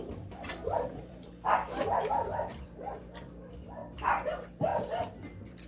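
A dog barking in short, repeated bursts, about once a second.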